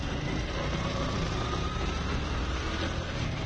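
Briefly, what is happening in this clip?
A vehicle running along a wet road: engine and tyre noise from the ride.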